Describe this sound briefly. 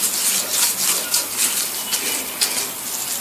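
Wooden rolling pin rolling over floured dough on parchment paper: faint rubbing and rustling with a few soft taps.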